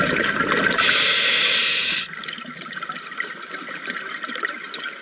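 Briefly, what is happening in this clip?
Scuba diver breathing out through a regulator.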